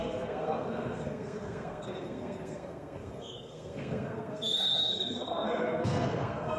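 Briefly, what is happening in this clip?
Volleyball between rallies in an echoing sports hall: players' voices.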